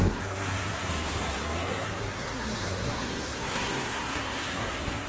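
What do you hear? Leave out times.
Wind buffeting the handheld microphone: a steady rushing noise with a shifting low rumble, over the wash of small waves on the water.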